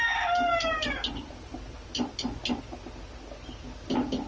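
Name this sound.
rooster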